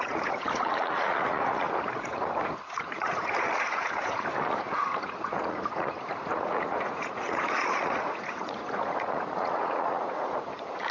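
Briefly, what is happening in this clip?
Kayak on turbulent tidal water: water rushing, splashing and gurgling against the hull, with paddle splashes.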